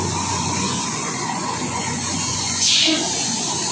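Indian Railways rail grinding machine rolling slowly past, a steady rumble with a constant low hum. A short hiss comes about three seconds in.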